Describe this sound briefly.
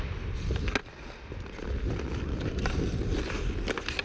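Ice hockey skates scraping and carving the ice, with a few sharp clacks of stick and puck. It is picked up by a camera worn by the skater, under a heavy rumble of wind and movement.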